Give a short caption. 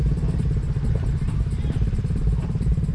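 An engine idling steadily, its firing pulses coming in a rapid, even beat.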